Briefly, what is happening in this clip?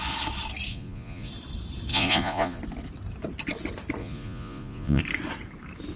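Cooling-system pressure tester being released on the Jeep's coolant filler.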